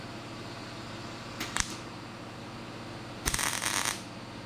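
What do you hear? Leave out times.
MIG welder tacking a round steel patch into a shaved door-handle hole in a car door.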